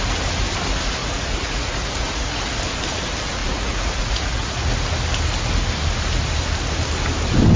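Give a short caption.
Steady hiss of rain.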